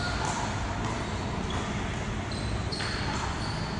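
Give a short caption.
Pickleball paddles hitting a hard plastic ball during a rally: sharp pocks at irregular intervals, echoing in a large hall. Under it are the chatter and ball hits from play on many neighbouring courts, over a steady low rumble.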